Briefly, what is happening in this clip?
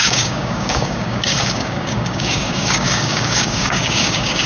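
Paper rustling and crackling as a printed kit instruction sheet is handled, folded and turned over: a string of short, sharp crinkles.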